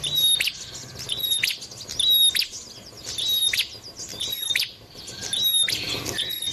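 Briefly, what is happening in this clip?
Prenjak (tailorbird/prinia) calls played as a bird-luring recording: one short, sharp, high call repeated over and over at a steady pace, with fainter chirps behind it.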